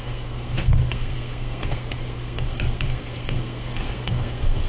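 Stylus tip tapping on an iPad's glass screen while handwriting, a string of light, irregular clicks, with a low thump about a second in and a steady low hum underneath.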